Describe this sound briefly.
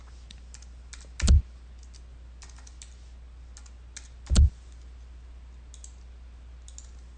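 Typing on a computer keyboard in short runs of light key clicks.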